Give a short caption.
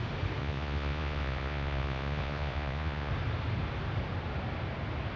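Boeing 777-200ER jet engines at takeoff thrust as the airliner accelerates down the runway.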